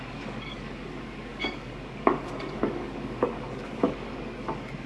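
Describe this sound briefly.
A hand rummaging in a bowl of popcorn.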